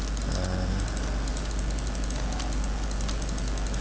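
Irregular small clicks from a computer mouse and keyboard, used while retouching with the clone stamp, over a steady low electrical hum and microphone hiss.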